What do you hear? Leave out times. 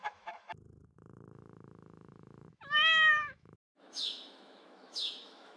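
A run of animal sounds: hens clucking.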